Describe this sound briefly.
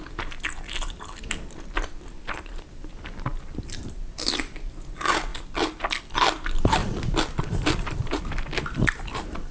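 A person chewing and crunching food close to the microphone, with many crisp, irregular crackles throughout.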